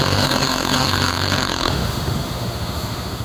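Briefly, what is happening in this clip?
Side-by-side UTV engine revving hard in long bursts as it struggles to climb through deep snow, easing off between tries.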